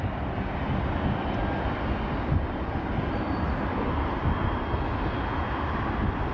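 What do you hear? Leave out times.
Airbus A320 airliner's jet engines running at taxi thrust: a steady jet roar with a faint high whine, over an uneven low rumble of wind on the microphone.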